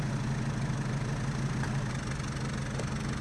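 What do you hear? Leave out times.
Off-road 4x4 engine idling steadily.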